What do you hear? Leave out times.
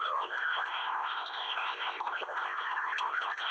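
Played-back recording of a conversation, the voices muffled, thin and noisy with no bass, so the words are hard to make out.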